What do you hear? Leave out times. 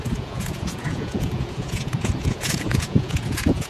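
Plastic-sleeved photocards clicking and rustling as they are handled and stacked on a table.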